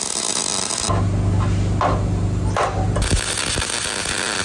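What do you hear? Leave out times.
MIG welder plug-welding a sheet-steel bed brace to the truck bed floor.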